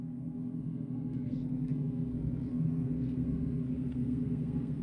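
Steady low hum of a running motor, holding one pitch throughout, with a few faint scuffs over it.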